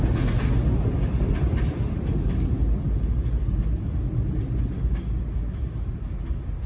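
New York City subway A train pulling out into the tunnel, its low rumble slowly fading as it goes, with occasional clicks of the wheels on the rails.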